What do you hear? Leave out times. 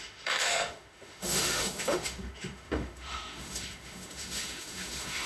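Dishes and cutlery knocking together in short, separate clinks and clatters.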